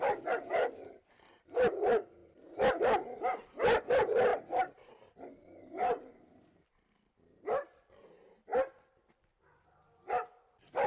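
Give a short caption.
Doberman barking over and over in bouts of several barks, with short pauses between bouts.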